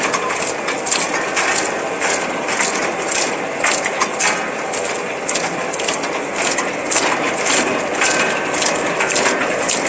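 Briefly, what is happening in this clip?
Cashew nut cutting machine running, with a steady mechanical clatter and many sharp cracks as the cashew shells are cut.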